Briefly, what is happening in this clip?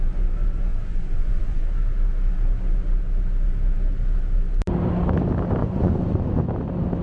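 Steady low drone of an overnight ferry's engines and machinery, heard from inside the ship.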